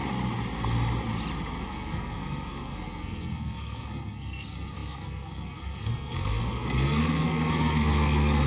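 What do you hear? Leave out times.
Kubota M6040 SU tractor's four-cylinder diesel engine running steadily under load while it cultivates a flooded rice paddy.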